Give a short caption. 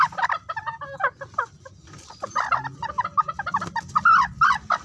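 Ayam kate bantam chickens clucking in quick runs of short calls.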